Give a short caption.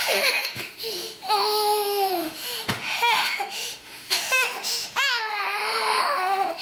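A young child laughing in long, high-pitched peals, with a soft thump or two between them.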